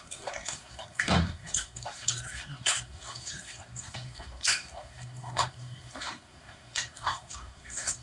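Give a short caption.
A man eating chicken and rice by hand: quiet chewing and mouth smacks, with scattered short clicks.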